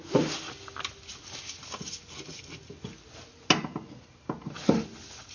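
Phillips screwdriver working on the screws of a Suzuki Samurai's throttle pedal bracket: faint scraping and light clicks of metal on metal, with a few sharper clicks, the clearest about three and a half and four and a half seconds in.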